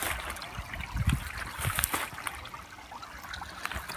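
Shallow stream trickling over rocks, with a few low thumps about a second in.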